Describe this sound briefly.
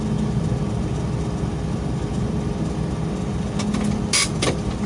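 Steady low rumble of a car's engine and road noise heard from inside the cabin while crawling in slow city traffic.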